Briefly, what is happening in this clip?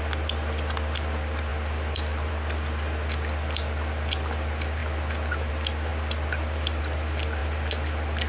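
Close-up eating by hand: scattered small clicks and mouth smacks of chewing rice and pork, with fingers working food on a metal plate, over a steady low hum.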